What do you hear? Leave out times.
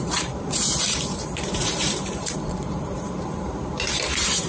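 Scissors snipping through paper in a run of short, quiet cuts along the edge of a sheet with newspaper strips glued on. The paper sheet also rustles as it is handled and turned over.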